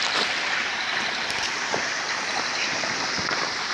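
Water of a mountain stream running steadily over rocks into a pool, an even rushing hiss with a few sharp clicks.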